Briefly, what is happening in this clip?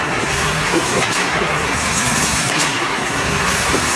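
Steady low rumble of engines.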